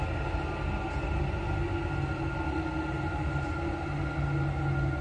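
Driverless Dubai Metro train running through an underground tunnel and into a station, heard from inside the front car: a steady low rumble of wheels on rail with a faint steady electric whine above it.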